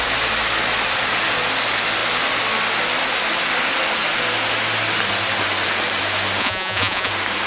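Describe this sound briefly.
Small waterfall splashing into a rock pool: a steady rush of falling water.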